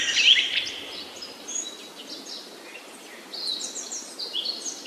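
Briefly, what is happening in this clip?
Hot oil sizzling and crackling in a wok as vegetable fritter batter deep-fries.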